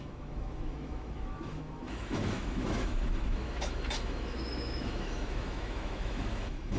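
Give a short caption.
Hong Kong double-decker electric tram running on its rails.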